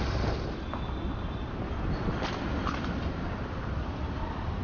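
Wind and road noise on a moving motorcycle. After about a second it eases into a steady low rumble, with two short clicks near the middle.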